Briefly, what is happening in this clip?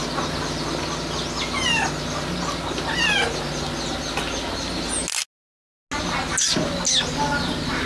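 A cat gives a few short, high mews, the last two louder, over a steady low hum.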